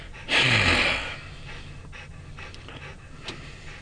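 A dog panting, with a heavy, exasperated sigh falling in pitch about half a second in.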